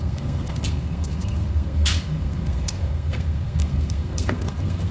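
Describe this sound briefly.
Small laser-cut wooden parts and screws being handled and set down on a tabletop: scattered light clicks and taps, a few sharper ones, over a low steady hum.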